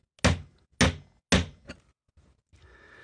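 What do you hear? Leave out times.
A metal tool knocking against the machined aluminium end cap of a head torch clamped in a vise.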